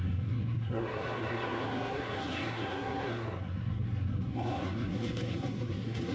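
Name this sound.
freight train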